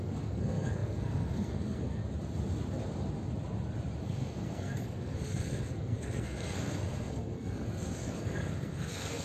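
Freight train of boxcars rolling past close by: a steady rumble of wheels on rail, with high-pitched wheel noise rising about five and a half seconds in and again near the end.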